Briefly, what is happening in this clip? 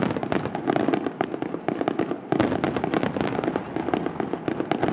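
Aerial firework shells bursting in quick succession, a string of sharp bangs and crackle.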